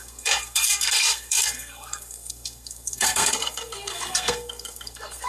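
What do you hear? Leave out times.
Cast-iron skillet clattering and scraping on the stove in several sharp bursts as it is handled and tilted, over a low steady sizzle of butter melting and bubbling in hot oil.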